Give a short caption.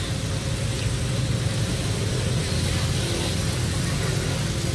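A steady low engine rumble with no change in pitch.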